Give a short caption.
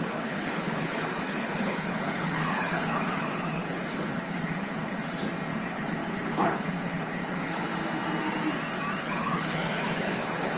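CNC lathe running while machining aluminium: a steady machine hum and coolant hiss.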